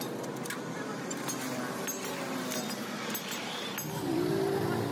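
Scattered light metallic clinks and taps over a steady noisy background, with a brief louder pitched sound near the end.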